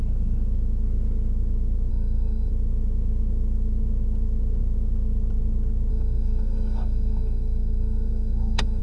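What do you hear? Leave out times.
A car's engine and cabin noise heard from inside the car.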